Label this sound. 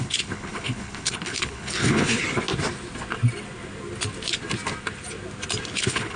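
desoldering tools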